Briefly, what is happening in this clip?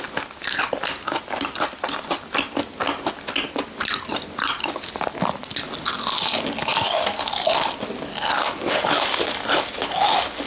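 Close-up crunching and chewing of a fried potato-cube-crusted corn dog with whole mozzarella: a dense run of crisp crackles as the fried crust is bitten and chewed.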